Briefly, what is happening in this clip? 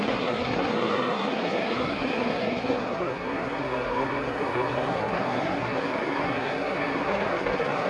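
Heavy-capacity forklift's engine running as it drives with a heavy load.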